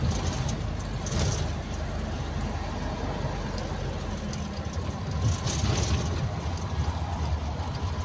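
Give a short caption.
A car driving, heard from inside its cabin.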